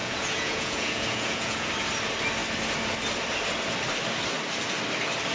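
Inclined steel chain-plate conveyor running, carrying scrap cardboard up into a horizontal baler: a steady, dense clatter and rattle of chain and plates.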